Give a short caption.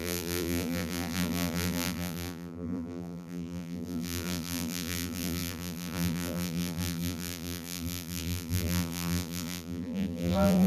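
A hissy, rasping scraping noise that starts and stops several times.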